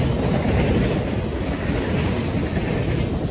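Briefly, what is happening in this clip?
Diesel locomotive passing close by, sounding its chime air horn in three blasts, the last one long, over a heavy engine rumble.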